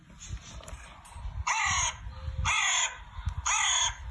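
A crow cawing: three caws about a second apart, starting a little under two seconds in, with a fourth beginning right at the end.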